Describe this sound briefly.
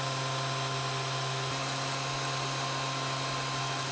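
A 500-watt ER11-collet spindle on a home-made drill press running steadily, a constant hum with a higher whine, while a tiny 0.25 mm bit is fed into copper-clad circuit board.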